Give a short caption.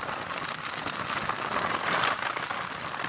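Motorcycle riding along an unpaved road.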